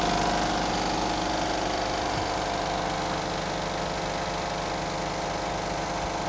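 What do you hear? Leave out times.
Mercedes-Benz Actros 2543 tractor unit's 12.8-litre straight-six diesel idling steadily.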